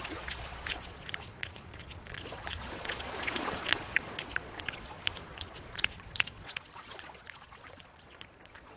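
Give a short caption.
A cat lapping water from a ceramic bowl: quick, wet little clicks, over the soft wash of small waves on a pebble beach.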